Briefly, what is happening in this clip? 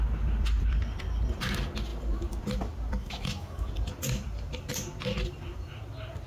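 Light, irregular clicks and scrapes of a utility knife blade and fingers working at the metal end of a small battery, about half a dozen sharp clicks in all.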